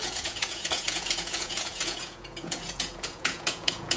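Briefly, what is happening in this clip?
A wire hand whisk beating egg whites with sugar in a glass bowl: rapid, rhythmic clicking and scraping of the wires against the glass, with a couple of brief pauses.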